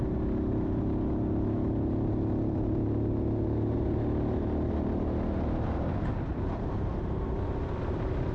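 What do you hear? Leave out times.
Motorcycle engine running steadily while riding, over a continuous low rumble.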